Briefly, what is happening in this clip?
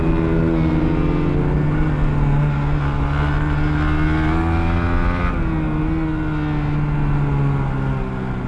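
Onboard sound of a Honda CBR sport bike's engine running at moderate revs on a tyre warm-up lap, its pitch rising and falling several times, over a steady rush of wind.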